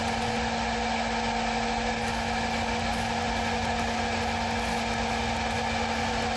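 CNC router spindle driven by a Huanyang VFD, running steadily: a constant hum with a rushing noise over it. It is short of full speed although 24,000 RPM is commanded, so the VFD's speed input needs calibrating.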